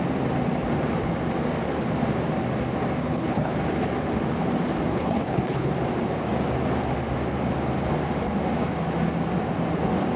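Hitachi hydraulic excavator's diesel engine running steadily as it works, over the steady rush of flowing floodwater.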